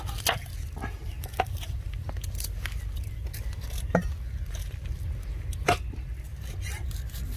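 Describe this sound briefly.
Peeling red onions with a knife: soft scraping and tearing of the dry skins, with a few sharp single knocks of the knife against a wooden board.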